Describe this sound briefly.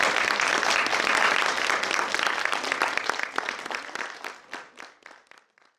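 Audience applauding.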